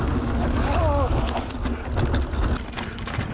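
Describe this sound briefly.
Mountain bike riding fast down a dirt singletrack: a continuous rumble of tyres over dirt and rocks with wind buffeting the microphone. Short, high disc-brake squeals come several times as the rider brakes into the banks.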